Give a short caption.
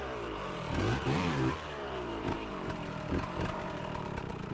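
KTM enduro dirt bike engine revving on a steep hill climb, the throttle opened and closed in repeated rises and falls.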